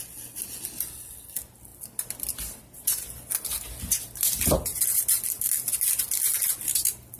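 Styrofoam (expanded polystyrene) being handled, giving a run of dry, irregular squeaks and crackles from about three seconds in. A single dull thump comes a little past the middle.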